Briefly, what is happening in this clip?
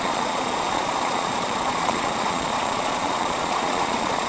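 Shallow river rushing steadily over rocks in a rapid.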